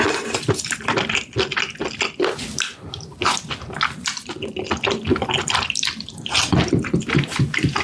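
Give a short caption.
Close-miked eating sounds: wet chewing, smacking and slurping of a saucy spicy stew, with many short irregular clicks.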